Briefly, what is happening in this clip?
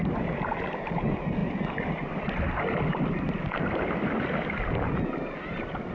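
Sea water sloshing and lapping around a camera held at the surface, with wind on the microphone. Over it comes a dense chorus of calls from a large flock of seabirds overhead.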